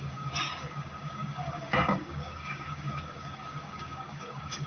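Oil trickling in a thin stream into an empty iron kadhai, faint, with one sharp clink about two seconds in and a few light ticks near the end.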